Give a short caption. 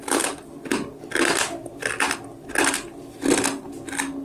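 Crisp chocolate wafer roll crunched close to the microphone.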